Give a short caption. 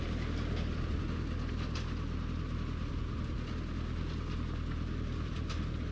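Tractor engine running steadily while pulling a McCormick-Deering grain binder through standing wheat.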